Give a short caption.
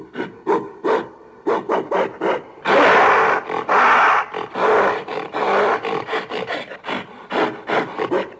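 Gorilla vocalising.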